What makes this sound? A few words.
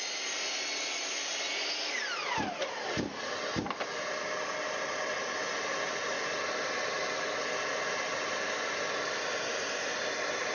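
mitre saw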